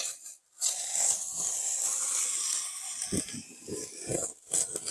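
A small knife drawn through a 30 mm flame-retardant EPS polystyrene foam board along a scored line, giving a steady scraping hiss for a couple of seconds. It is followed by several short crackling sounds as the cut foam pieces are separated.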